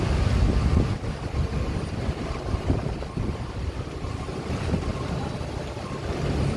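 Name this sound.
engine rumble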